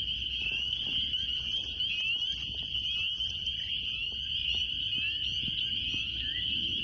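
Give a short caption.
A dense chorus of frogs: many overlapping high, rising calls, repeated over and over, blend into one continuous ringing sound.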